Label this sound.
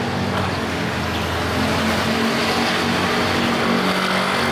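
vehicle engine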